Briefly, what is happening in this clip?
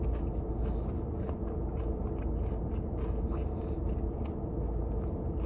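A person chewing a mouthful of food with the mouth closed, small irregular wet clicks of the jaw and lips, over a steady low hum.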